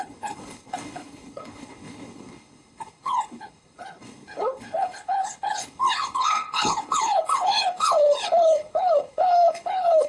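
Four-week-old puppies whimpering and whining in short cries that fall in pitch. The cries are soft at first, then come louder and in quick succession from about four and a half seconds in.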